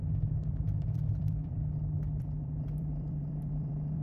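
Steady low drone of a car driving at highway speed, engine and tyre noise heard from inside the cabin.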